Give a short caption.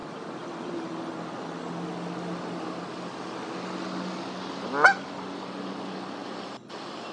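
A Canada goose honking.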